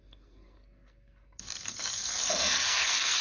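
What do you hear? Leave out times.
Menudo ingredients hitting hot oil in a pan.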